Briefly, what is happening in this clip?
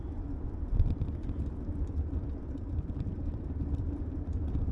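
Steady low rumble of wind and tyres from a bicycle ride along a paved city cycle path.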